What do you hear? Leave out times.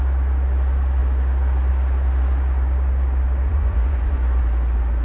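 Inside the cabin of a Volvo 940 turbo on the move: the turbocharged four-cylinder engine and the road make a steady low drone.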